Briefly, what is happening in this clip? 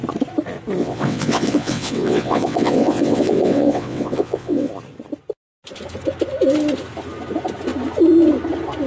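Domestic pigeons cooing: low, rolling coos repeating over and over.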